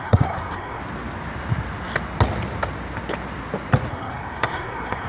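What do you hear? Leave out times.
A football being kicked and bouncing on stone paving.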